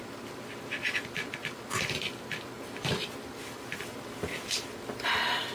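Wire cutters snipping thin craft wire, with one sharp click as the loudest sound, among scattered small clicks and ticks from handling the wire and tools, and a short rustle near the end.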